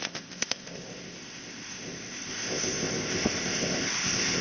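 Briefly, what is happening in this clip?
Shogun 'Flaming Orbit' spinning fountain firework burning with a continuous rushing hiss of sparks.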